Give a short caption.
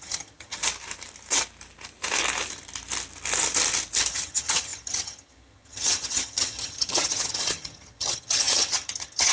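Scissors cutting through two layers of folded tissue paper, with the paper rustling and crinkling as it is handled, in short stop-start bursts.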